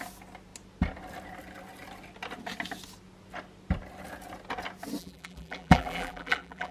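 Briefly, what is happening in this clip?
Scotch adhesive transfer tape gun being run over paper, its reel mechanism whirring and rasping as it lays down a strip of double-sided tape. Six sharp clacks come at irregular spacing as the gun is pressed down and lifted off.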